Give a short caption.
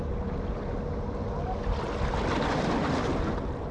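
Large container ship under way: a steady low engine rumble with a constant hum.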